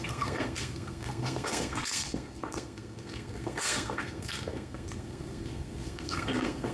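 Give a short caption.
Close-up chewing and biting of crispy fried chicken: many short wet clicks and crackles from the mouth, coming in clusters.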